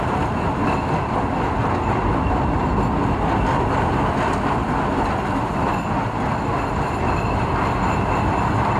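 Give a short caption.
Tidal Twister roller coaster train running along its steel track on a test run, a steady rolling noise from its wheels.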